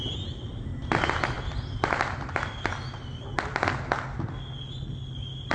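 Neighbourhood fireworks out of shot: several short bursts of crackling and popping, with high steady whistles sounding between them.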